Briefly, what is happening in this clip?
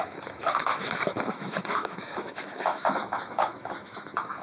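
Cardigan Welsh Corgi puppy pawing and mouthing a plastic ball-track cat toy: irregular bursts of clattering, clicking and scraping.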